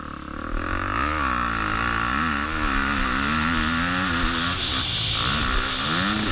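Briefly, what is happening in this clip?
Dirt bike engine revving up and down repeatedly through the gears, heard from a helmet-mounted camera.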